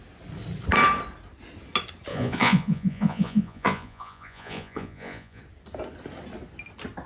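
Tableware clinking as a meal is served: spoons, plates and tea glasses knocking together in scattered sharp clinks, the loudest about a second in.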